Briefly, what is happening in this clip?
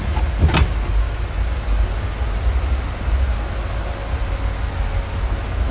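Handling sounds from a Hyundai Tucson's doors and tailgate: a few sharp knocks and clunks.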